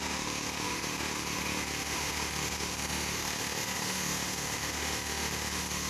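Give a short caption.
Mitsubishi motor tiller's small engine running steadily under load, its tines churning through loose garden soil.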